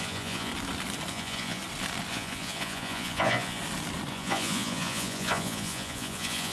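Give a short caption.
Grass-fed beef ribs sizzling over a hardwood fire on a gas grill, a steady hiss broken by several sharp clicks of metal tongs against the ribs and grate as they are moved.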